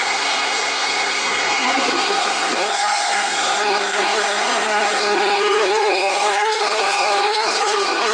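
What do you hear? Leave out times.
A table-mounted router and a dust extractor running. The extractor's rushing noise starts suddenly.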